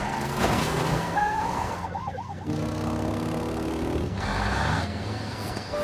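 Police car siren, going into a fast yelp about two seconds in, over the running of heavy vehicle engines in a film chase soundtrack.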